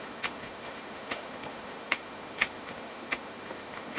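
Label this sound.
adhesive pads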